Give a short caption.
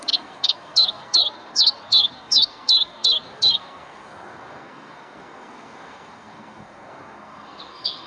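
Wild birds singing and calling.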